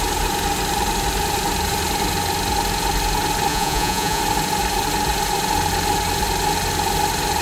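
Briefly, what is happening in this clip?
Small cue lathe motor running with a steady, unchanging hum while it spins a pool cue shaft, as the new jump tip is trimmed down flush with the ferrule.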